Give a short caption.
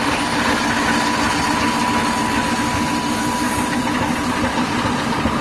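ChME3 shunting diesel locomotive's six-cylinder diesel engine running steadily with a constant low hum while it moves passenger coaches.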